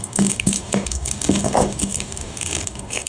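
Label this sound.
glue bottle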